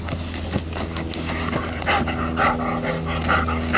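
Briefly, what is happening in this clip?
A dog panting steadily as it noses and digs at a mole hole in turf, with scattered scratches and knocks from its paws in the soil.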